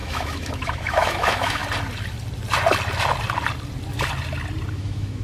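A gloved hand pulling up weeds and scrabbling in wet, muddy soil: rustling, squelching bursts, loudest about half a second in and again about two and a half seconds in, over a steady low hum.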